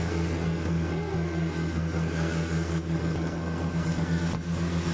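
Snowmobile engine running at a steady cruising speed, giving a constant low drone.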